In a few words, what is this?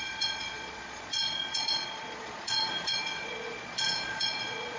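level crossing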